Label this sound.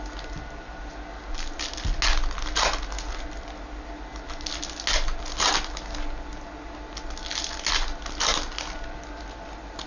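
foil wrapper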